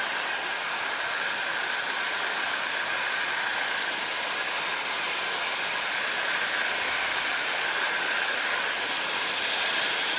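Steady, even hiss of outdoor background noise with a faint, steady high drone running through it.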